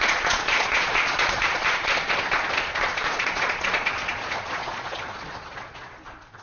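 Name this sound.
audience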